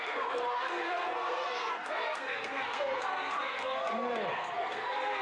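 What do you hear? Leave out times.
Crowd of spectators shouting and cheering a youth relay race, many voices overlapping continuously.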